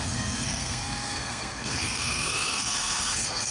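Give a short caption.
Huina 1580 RC excavator's small electric motors and gears running as the boom, arm and bucket move, with a whine that rises and falls in pitch and the bucket scraping through gravel.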